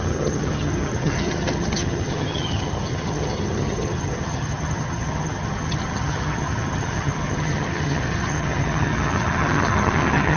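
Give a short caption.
Insects singing in a steady, unbroken high-pitched drone.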